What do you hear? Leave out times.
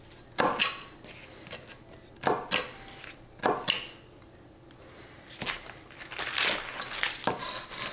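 Kitchen knife cutting green onions on a thin plastic cutting mat.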